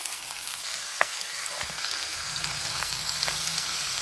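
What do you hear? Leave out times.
Raw chicken pieces frying with sliced onions in hot oil in a metal wok (kadai).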